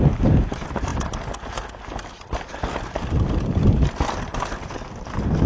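Downhill mountain bike clattering and rattling as it rolls fast over a rocky dirt trail, tyres crunching on loose stones, with wind rumbling on the microphone. The rattle eases off about one and a half seconds in and picks up again near the end.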